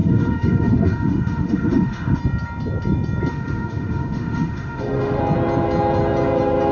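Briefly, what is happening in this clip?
Union Pacific freight locomotive approaching with a low rumble that grows louder.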